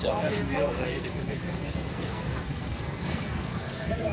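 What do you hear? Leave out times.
Steady low rumble of road traffic.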